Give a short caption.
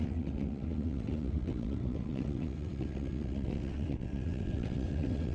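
Diesel train running past on the line, a steady rumble with engine tones.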